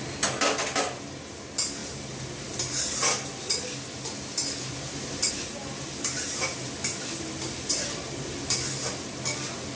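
Metal spatula scraping and clinking against a metal kadai in irregular strokes, stirring carrots, beans and peas frying in oil, over a steady low hum.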